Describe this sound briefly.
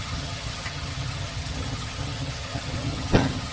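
Bitter gourd strips sizzling steadily in a hot frying pan.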